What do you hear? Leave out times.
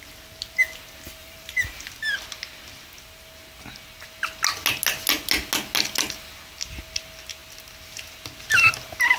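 Pug puppy giving short, high, downward-sliding squeaks now and then while being bottle-fed.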